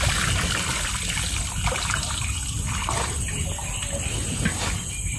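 Water trickling and dripping out of a mesh fish trap as it is lifted from a shallow creek, with a few small splashes.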